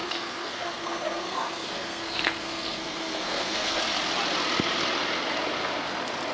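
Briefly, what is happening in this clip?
Ride along a paved promenade from a bicycle: a steady rolling noise with people's voices in the background.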